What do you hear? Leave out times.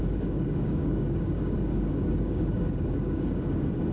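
Jet airliner cabin noise at the window seat: a steady, deep roar of the engines and the air rushing past the fuselage, with a faint steady whine on top.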